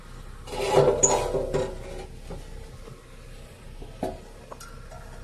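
Steel loading ramps of a car-carrier trailer clattering and scraping as they slide into their metal storage box, for about a second and a half starting a second in. A single sharp metallic knock follows near the end.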